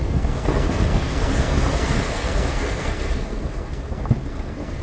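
Jeep Wrangler driving along a wet dirt track: a steady low rumble, with a rushing hiss that swells about half a second in and fades a little past the middle.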